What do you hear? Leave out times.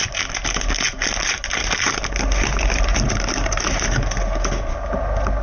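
Foil wrapper of a Panini Classics basketball card pack being torn open and crinkled as the cards are pulled out.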